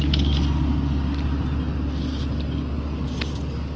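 A steady low rumble that slowly fades, with a few light clicks and rustles over it.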